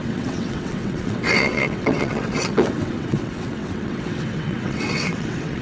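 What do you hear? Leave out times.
Knocks and scrapes of concrete cinder blocks and wooden boards being shifted out from under a car to lower it.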